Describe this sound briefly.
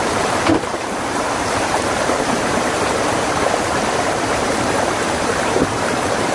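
Small forest stream running and splashing over rocks in a steady rush of water.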